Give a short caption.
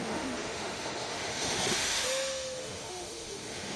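Small waves breaking and washing up a sandy shore at the water's edge: a steady rush of surf.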